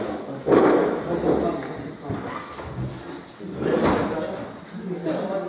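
Several people talking close by at once, with paper handling and a few knocks or bumps from things being moved on a desk.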